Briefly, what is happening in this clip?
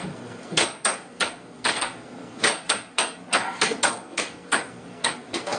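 Air hockey puck clacking against the plastic mallets and the table's rails in a fast rally.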